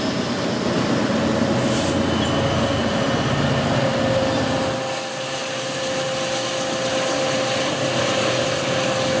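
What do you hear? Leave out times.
Norfolk Southern diesel freight train led by a GE ES44AC locomotive, sounding its multi-note air horn for a grade crossing.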